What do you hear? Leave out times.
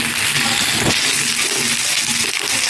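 Fried chicken lollipops sizzling in sauce in a nonstick frying pan, stirred and tossed with a silicone spatula, with scrapes and knocks of the spatula and pan.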